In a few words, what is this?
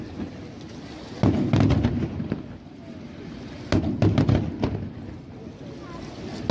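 fireworks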